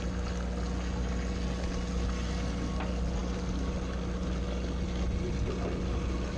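Fishing boat's engine idling, a steady low drone.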